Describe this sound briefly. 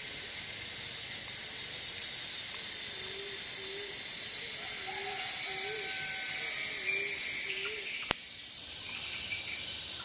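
Steady high-pitched drone of an insect chorus, with scattered bird calls over it.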